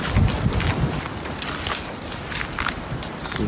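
Footsteps of a person walking in sandals: a run of irregular light steps and scuffs.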